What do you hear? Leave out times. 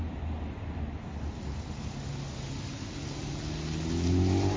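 City road traffic: a motor vehicle's engine hums low and steady.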